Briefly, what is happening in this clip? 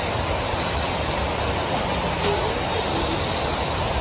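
Insects chirring steadily, a faint, high, unbroken drone with no pauses.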